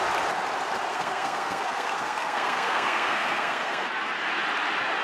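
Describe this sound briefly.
Football stadium crowd noise: a steady din of many voices from the stands, with no single event standing out.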